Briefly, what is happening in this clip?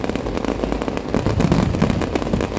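Aerial fireworks display: a dense, continuous run of overlapping bangs and crackling pops from bursting shells.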